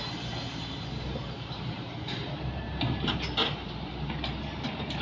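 Daewoo wheeled excavator running at work, its diesel engine a steady low hum, while the bucket digs and lifts soil. In the second half come a cluster of sharp knocks and clanks from the bucket and arm.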